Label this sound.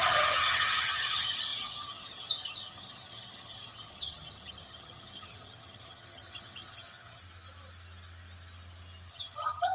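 rooster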